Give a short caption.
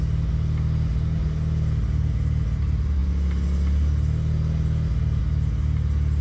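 Mazda RX-7 FD's 13B two-rotor rotary engine idling steadily at about 1,100 rpm.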